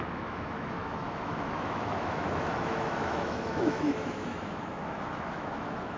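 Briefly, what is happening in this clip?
Airbus A350-941 on final approach, its Rolls-Royce Trent XWB engines making a steady rushing jet noise mixed with background traffic.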